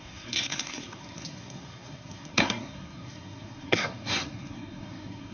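Water trickling from a water-filled aluminium drink can holed by airsoft BBs as it is handled, then the can set down on a plastic basket lid with a knock about two and a half seconds in, followed by two sharp knocks about a second and a half later. A steady low hum runs underneath.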